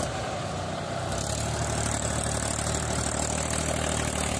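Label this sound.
tractor engine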